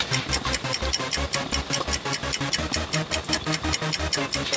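Steady, rapid mechanical ticking, about eight even ticks a second, with a soft low pulse beneath it.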